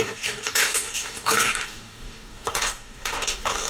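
Loose plastic LEGO pieces clicking and rattling as a hand rummages through them, in an irregular string of short clatters.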